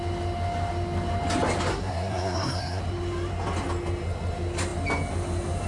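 Diesel passenger train rolling slowly along a station platform, heard from the carriage doorway: a steady low engine hum with a regular beep about every three quarters of a second. A few clanks from the carriages come through, along with a couple of short bird chirps.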